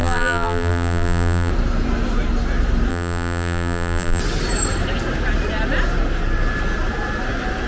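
Busy city-street traffic rumbling steadily, with a red double-decker bus running in the road alongside and passers-by's voices, one brief falling voice near the start. A short hiss cuts through about halfway in.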